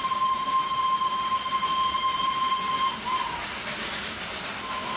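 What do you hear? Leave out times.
Darjeeling Himalayan Railway steam locomotive whistling while the toy train runs.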